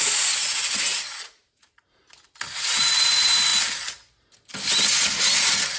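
Cordless drill spinning a wire wheel against a car's wheel hub face, scrubbing off rust so the new brake rotor will sit flat. It runs in three scratchy bursts with short pauses between, a faint motor whine over the brushing.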